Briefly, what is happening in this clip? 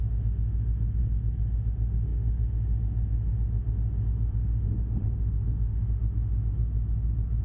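A car ferry's diesel engines running steadily, heard on the open vehicle deck: a loud, even low rumble with a fast throb.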